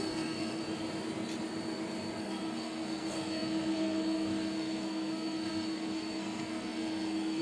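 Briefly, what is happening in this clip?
Mazak QT-20 CNC lathe powered up and running.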